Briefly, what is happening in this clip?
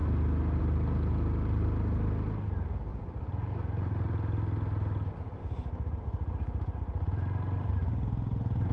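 TVS Apache RTR motorcycle's single-cylinder engine running at low road speed.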